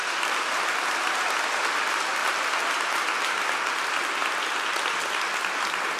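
Audience applause in a large hall: many people clapping steadily throughout, fading out shortly afterwards.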